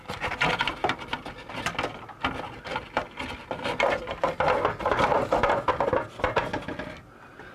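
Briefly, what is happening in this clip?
Hand reassembly of an RV furnace: the blower wheel, housing and cover being handled and fitted back together, a busy run of knocks, clicks and rubbing.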